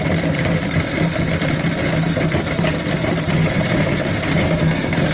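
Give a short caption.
Electric meat grinder running steadily with a constant motor hum, grinding popcorn through its cutting plate, with a fine crackle of popcorn being crushed.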